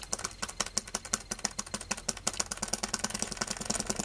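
Small plastic toy figure being jiggled by a finger on a cutting mat, rattling and clicking rapidly and irregularly, many light clicks a second.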